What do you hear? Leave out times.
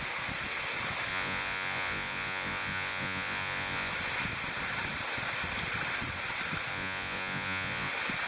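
Small canyon waterfall pouring down a rock chute into a pool: a steady rush of water.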